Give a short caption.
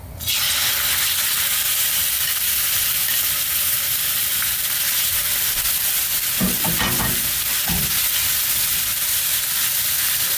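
Sliced beef hitting hot oil in a stainless steel skillet.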